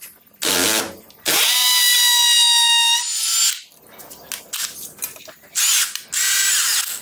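Stanley SBH201D2K 18 V brushless cordless hammer drill boring into a masonry wall in impact mode. It runs in bursts: a short one about half a second in, then a longer run with a steady high motor whine, then two shorter bursts near the end.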